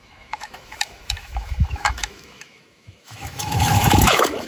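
Light clicks and taps of small toy cars being handled, then a denser rattling clatter from about three seconds in.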